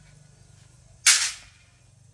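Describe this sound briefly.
Hand tools and motorbike parts being worked during disassembly.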